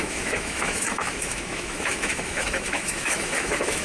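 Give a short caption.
Sheet of carbon-fibre vinyl wrap film rustling and crinkling as it is handled and shifted over a car roof, with irregular crackles and a few louder snaps.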